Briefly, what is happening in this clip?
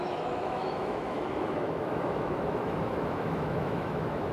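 Keikyu 1000 series train with the Siemens GTO "Doremifa" traction inverter accelerating away from the platform.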